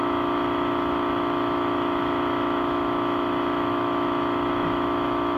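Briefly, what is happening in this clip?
Audio feedback drone.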